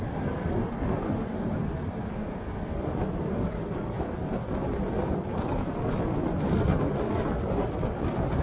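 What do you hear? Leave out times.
Road noise of a car driving through city streets.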